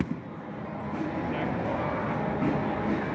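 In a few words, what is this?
batting cage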